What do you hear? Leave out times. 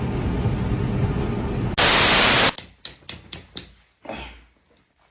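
Steady rumbling noise.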